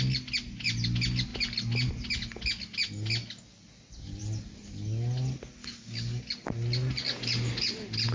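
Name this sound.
bird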